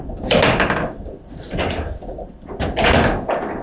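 Foosball table in play: sharp knocks and clacks as the ball is struck by the rod figures and the rods bang and slide. The loudest clatter comes about half a second in, and another comes about three seconds in.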